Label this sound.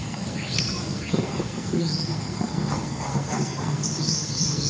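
ambience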